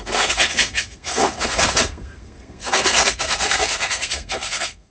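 Bristle brush rubbing oil paint onto a canvas in about four scrubbing strokes of roughly a second each, faint, cutting off suddenly near the end.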